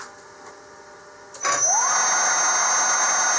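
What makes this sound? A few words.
CNC spindle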